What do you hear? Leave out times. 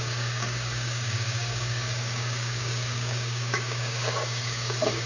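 Pork pieces sizzling as they brown in a metal pot, with a steady frying hiss, and a metal spoon stirring them and clicking against the pot now and then.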